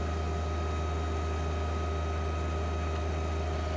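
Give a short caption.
John Deere 1025R compact tractor's three-cylinder diesel engine running steadily.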